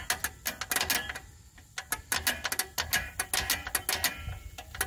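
Rapid, irregular clicking of a Cadillac Fleetwood drum brake's star-wheel adjuster being turned by hand, the adjuster lever ratcheting over its teeth, with a short pause about one and a half seconds in. The shoes are being spread out because they have no drag on the drum yet.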